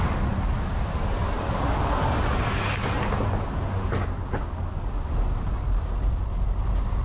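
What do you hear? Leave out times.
Steady low rumble of road and engine noise from a car being driven.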